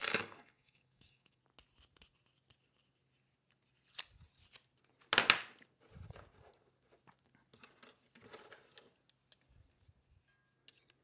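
Workbench handling noise: blue painter's tape being peeled off small mitered wood pieces, with light clicks and knocks from metal spring-clamp pliers and wood being set down. A few short bursts, the loudest about five and a half seconds in, then scattered small clicks near the end.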